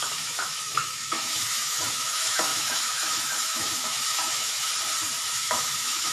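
Finely chopped onion sizzling steadily in hot oil in a kadhai as it goes in and is stirred with a wooden spatula, which scrapes and taps the pan now and then.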